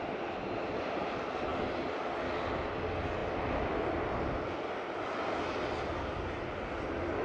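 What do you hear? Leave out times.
ATR 72-600's twin turboprop engines running as the aircraft rolls along the runway after landing: a steady, loud drone and hiss.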